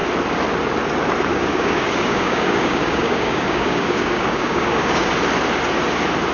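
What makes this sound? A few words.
surf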